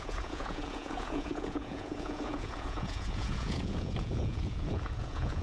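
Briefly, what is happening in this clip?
Mountain bike rattling and clattering over stones on a descent, with wind rushing over the camera microphone. A dense run of short knocks sits under a constant low rumble.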